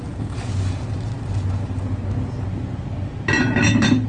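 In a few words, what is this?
pot lid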